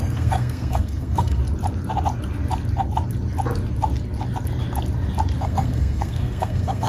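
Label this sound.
dog lapping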